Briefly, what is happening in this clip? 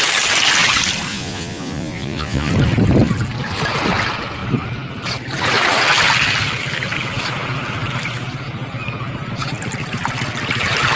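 Small sea waves washing in at the water's edge.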